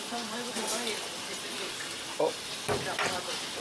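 Background of a working restaurant kitchen: faint voices murmuring, a few sharp clicks about three seconds in.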